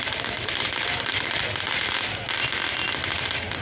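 A firework waterfall, a row of fountains hung along a wire showering sparks, burning with a dense, continuous crackle of rapid pops.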